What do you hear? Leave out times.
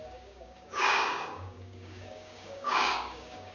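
A man's heavy, forceful breathing while heaving a 100 lb sandbag to his shoulder.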